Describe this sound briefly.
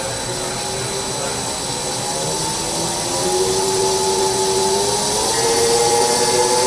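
Pandjiris 30-6AB welding positioner's table-rotation drive running, a motor whine that climbs steadily in pitch and gets gradually louder as the rotation speed is turned up from slow toward full speed.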